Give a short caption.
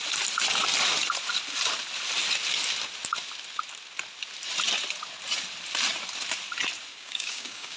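Leaves and bamboo stalks rustling and crackling in irregular bursts, with sharp snaps here and there.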